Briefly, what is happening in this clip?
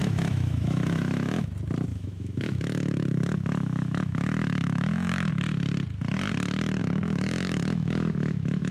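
Off-road race vehicle engine running hard as it approaches and passes close, its pitch rising and falling with the throttle.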